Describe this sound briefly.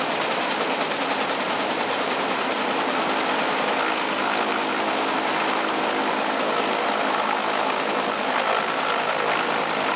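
Bell 214B helicopter hovering close overhead, its turbine engine and two-blade main rotor running loud and steady.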